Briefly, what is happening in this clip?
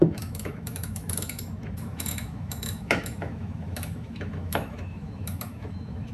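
Hand ratchet wrench clicking in short quick runs as it tightens the mounting nuts of a new side mirror on a car door, with a few sharper single knocks along the way.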